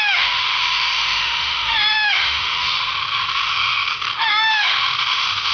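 Hand-reared parrot chicks giving loud, drawn-out begging calls while being syringe-fed, three calls about two seconds apart, each dropping in pitch and then levelling off.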